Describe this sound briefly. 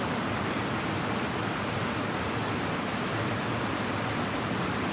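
Steady, even rush of water from a small mountain stream and waterfall.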